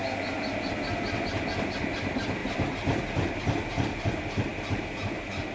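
Samsung Eco Bubble front-loading washing machine running a wash cycle: a steady motor hum with a faint high ticking about five times a second, and a run of soft thumps and swishes from about halfway through as the drum turns the wet load.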